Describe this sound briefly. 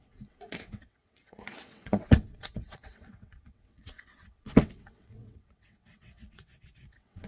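Hands pressing and rubbing blue masking tape down over a taped pistol and weapon light, with scratchy rubs and small clicks as the tape is smoothed, part of prepping the gun for holster forming. Two sharp knocks.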